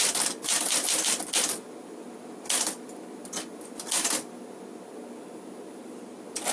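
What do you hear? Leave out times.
1956 Smith-Corona Silent Super manual typewriter being typed on.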